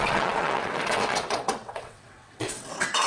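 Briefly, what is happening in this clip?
Dry dog kibble poured from a scoop into stainless steel bowls, the pellets rattling against the metal.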